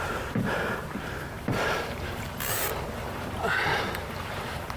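Two sharp knocks on the boat about a second apart, then a couple of short breaths, over low steady wind and sea noise.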